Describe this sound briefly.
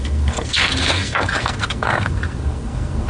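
Hands unwrapping and handling a merchandise package: packaging crinkling and tearing, with scattered taps and clicks.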